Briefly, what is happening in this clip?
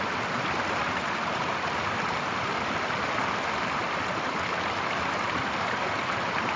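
Water pouring from a pipe and spilling over a low log into a shallow stream pool: a steady splashing rush of running water.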